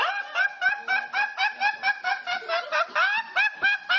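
A teenage boy laughing hysterically in a rapid run of high, squeaky laugh pulses, about four a second.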